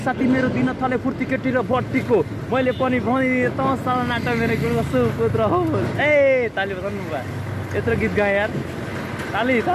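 Men's voices close to the microphone, over a low hum of road traffic.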